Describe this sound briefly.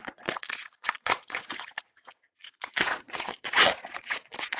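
Shiny wrapper of a baseball card pack being torn open and crinkled by hand.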